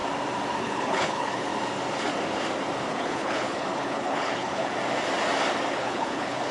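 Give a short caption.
Drilling rig working a steel casing into the riverbed: steady machinery noise with a faint whine, mixed with the hiss of a water jet spraying onto the river. Several short knocks stand out.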